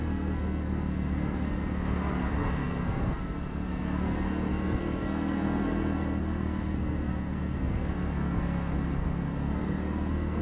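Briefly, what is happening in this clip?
Royal Alloy GT150 scooter's 150cc single-cylinder engine running on the road.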